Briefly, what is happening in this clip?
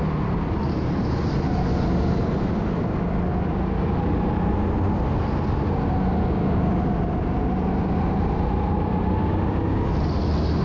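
Go-kart motor heard on board during a race lap.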